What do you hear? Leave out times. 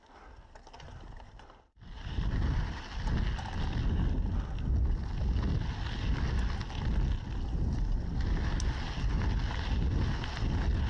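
Mountain bike riding on a dirt trail: tyres on dirt and rock, bike rattle and wind buffeting the microphone.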